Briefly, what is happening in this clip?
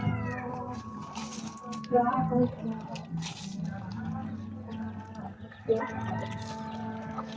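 Chickens clucking, with a rooster crowing several times.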